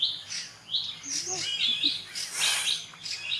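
Birds chirping, short high chirps repeated every half second or so.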